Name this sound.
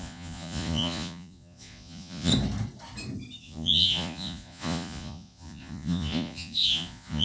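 canary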